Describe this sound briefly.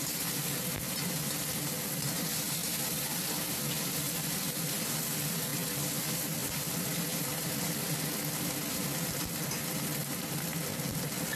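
Chicken and pork pieces sizzling in an oiled wok, with a metal spatula stirring and scraping them against the pan. A steady low hum runs underneath.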